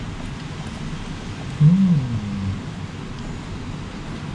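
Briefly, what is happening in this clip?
Kitchen clatter of cookware and utensils: scattered sharp clinks and knocks of pots, pans and chopsticks over a low steady background.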